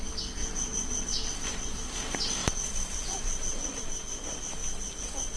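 High-pitched insect chirping: a steady, finely pulsing trill with short louder chirps about once a second, over a low steady rumble.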